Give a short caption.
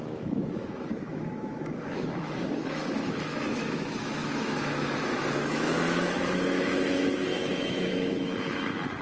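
Rotax 912 four-cylinder four-stroke engine and three-bladed propeller of an ultralight trike, growing louder and rising in pitch.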